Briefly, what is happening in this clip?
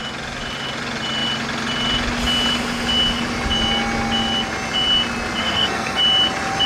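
Irisbus (Iveco) city bus reversing slowly.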